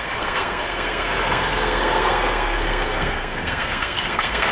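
Pickup truck driving slowly up to the camera and pulling alongside, its engine running steadily; the low engine hum drops away a little past the middle.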